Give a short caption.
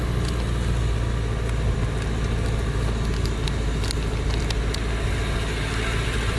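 Car engine and road noise heard from inside the cabin as the car drives slowly, a steady low hum throughout.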